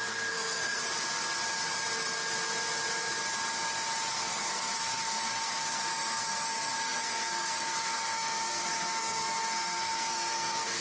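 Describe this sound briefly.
KRMX01 CNC router spindle running steadily while its bit cuts the profile of a laminated wood grip blank, a constant machine whine with a few faint held tones over the cutting noise.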